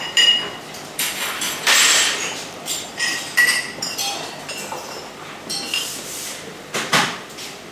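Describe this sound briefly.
Café crockery clinking: scattered clinks of cups and dishes, a few ringing briefly, mixed with short knocks and scrapes.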